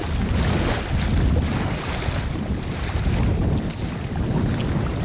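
Strong wind buffeting the microphone in uneven gusts, over the rush of wind and choppy lake water.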